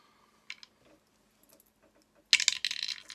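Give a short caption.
Metal coins clinking.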